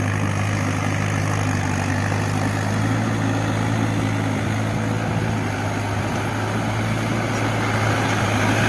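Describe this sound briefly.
Mahindra 4WD tractor's diesel engine running steadily under load as it drags a cultivator through wet paddy mud for puddling.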